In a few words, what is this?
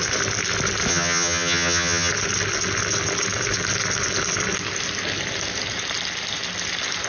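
frying oil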